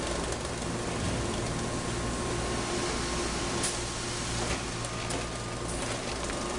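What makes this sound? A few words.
thermoforming machine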